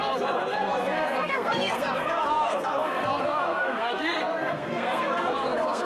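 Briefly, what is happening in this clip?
A crowd chatting: many voices talking over one another at once, steady and loud, with no single speaker standing out.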